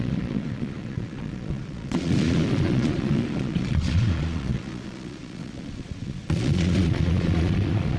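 Aerial firework shells bursting overhead: three sharp bangs a couple of seconds apart, the middle one weaker. Each bang is followed by a rumbling echo that fades over the next couple of seconds.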